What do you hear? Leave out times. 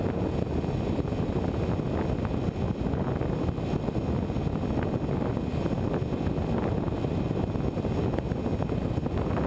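Steady rushing wind noise from airflow over the onboard camera's microphone on a Bixler electric RC plane in flight, with a faint steady high whine in the background.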